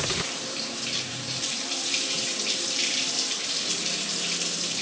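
Kitchen faucet running steadily into the sink while raw chicken is rinsed under it.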